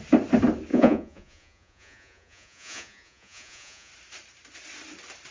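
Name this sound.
grocery handling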